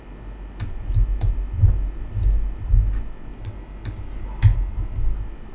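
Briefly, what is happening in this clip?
Computer keyboard typing and mouse clicks in irregular bursts while code is edited.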